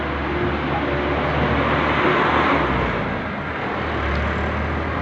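A motorcycle passing on the road below, its engine swelling to a peak about halfway through and then fading.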